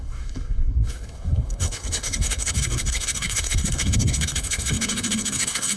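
A steady, scratchy rasping with dull thumps underneath, from a fallen tree branch being worked at by hand; the rasping sets in about two seconds in.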